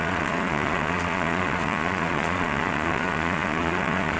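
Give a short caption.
Hot oil sizzling steadily as snack pellets deep-fry and puff up in a wire basket, over a steady low hum.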